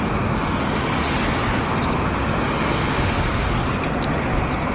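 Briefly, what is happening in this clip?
Steady rush of water pouring from a concrete spillway culvert and churning into the channel below, with wind buffeting the microphone.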